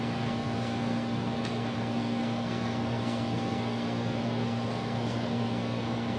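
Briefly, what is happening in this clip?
Steady mechanical hum with a few low, even tones, like a running fan.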